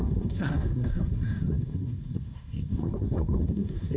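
Low, uneven rumble of wind buffeting a phone microphone, mixed with rustling and handling knocks as the phone is carried through grass.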